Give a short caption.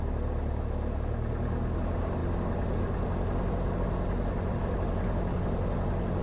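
Grumman AA-5 single-engine light aircraft's piston engine and propeller running at low power while taxiing, a steady droning hum.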